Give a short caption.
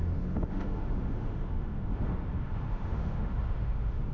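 Cabin sound of a Chery Tiggo 7 Pro's 1.6 turbo petrol engine and road noise while driving.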